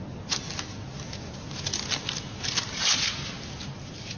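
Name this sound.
paper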